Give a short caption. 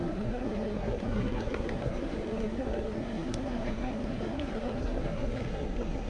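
Mountain bike tyres rolling fast over a gravel forest road, with wind noise on the microphone and small clicks and rattles from stones and the bike.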